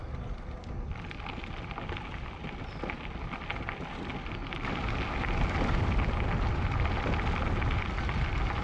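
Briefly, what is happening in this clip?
Wind rumbling on the camera microphone of a moving e-bike, with the tyres crackling over a crushed-gravel trail.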